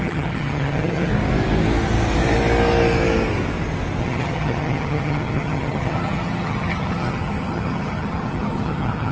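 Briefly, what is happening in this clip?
Road traffic: a steady rumble of cars.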